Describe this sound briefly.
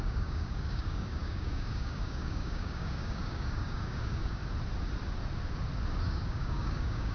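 Loud, steady rush of wind across a hang glider's camera microphone in flight, unbroken and heaviest in the low end.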